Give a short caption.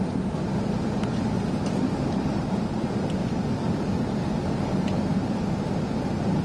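Steady cabin noise inside an Airbus A380 taxiing, its wing-mounted engines running at low taxi thrust, a constant low hum with a few faint ticks.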